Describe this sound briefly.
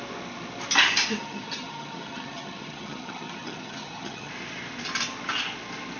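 Steady background hum and hiss of an old home-video recording.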